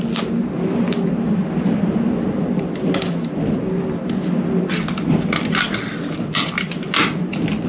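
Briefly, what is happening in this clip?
Paper pattern pieces being taped together by hand.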